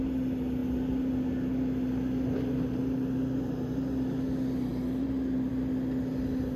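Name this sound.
backhoe engine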